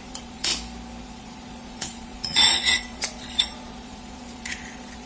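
Eggs being cracked against the rim of a bowl: a scattering of sharp taps and clicks of shell on the bowl's edge, with the loudest cluster of knocks about two seconds in.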